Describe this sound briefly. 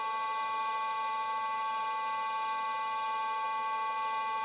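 Old Karger lathe running at steady speed during a facing cut: a steady whine made of several high pitches held level.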